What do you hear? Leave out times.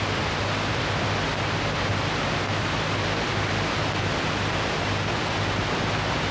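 Steady hiss with a low mains-like hum underneath and no other sound: the background noise of an old film soundtrack.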